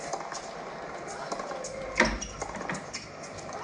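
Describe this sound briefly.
Tennis racket being worked on a stringing machine while the strings are tied off: scattered sharp clicks and knocks from clamps, tools and string handling, a few of them loud, over faint commentary from a TV tennis broadcast.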